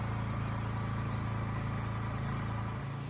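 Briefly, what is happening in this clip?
Miller Dialarc transformer TIG welding power source running, a loud steady electrical hum with its cooling fan.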